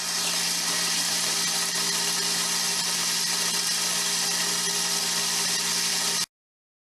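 Warn 3,000-pound ATV winch's electric motor running steadily, reeling steel cable onto the drum: a steady whir over a low hum. It starts at once and stops suddenly about six and a half seconds in.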